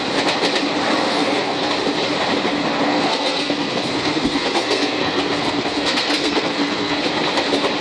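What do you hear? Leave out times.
Train running at speed, heard from inside the carriage: a loud, steady rush of wheels on rail with a steady low hum and occasional clicks of the wheels over the track.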